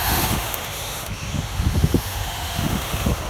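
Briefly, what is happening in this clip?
ZD Racing MT-16 Raptors 1/16 4WD brushless RC monster truck driving, its brushless motor whining up and down in pitch as it repeatedly speeds up and slows down.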